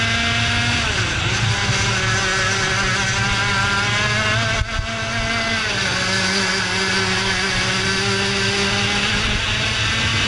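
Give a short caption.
IAME Leopard 125cc two-stroke kart engine at racing speed. Its pitch climbs steadily along each straight and drops sharply as the driver comes off the throttle for corners, several times over, over a constant rush of wind.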